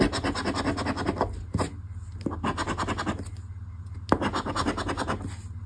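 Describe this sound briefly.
Scratching the coating off a paper scratch-off lottery ticket, in about six short bouts of quick strokes with brief pauses between as each number is uncovered.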